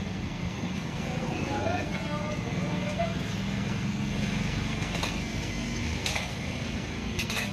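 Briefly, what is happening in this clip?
Busy street-food stall ambience: background voices and steady traffic hum.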